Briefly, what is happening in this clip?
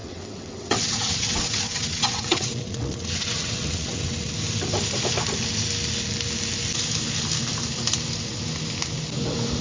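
Sliced meat and onions sizzling loudly in a hot frying pan as they are stir-fried, with scattered clicks of metal utensils against the pan.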